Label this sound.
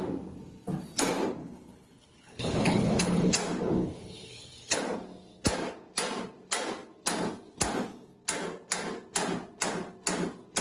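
hammer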